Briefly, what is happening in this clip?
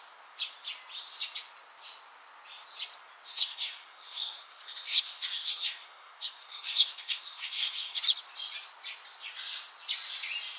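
Small birds chirping: many short, sharp, high calls in quick succession, with busier stretches of rapid chirping.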